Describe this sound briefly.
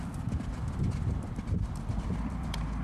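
Hoofbeats of a young Holsteiner–Thoroughbred cross mare cantering under saddle on arena sand: a series of irregular thuds.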